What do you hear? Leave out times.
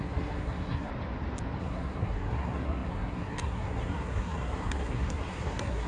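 Steady low rumble of a slow-moving diesel push-pull train, its Class 47 locomotive powering at the rear, with a few faint sharp clicks.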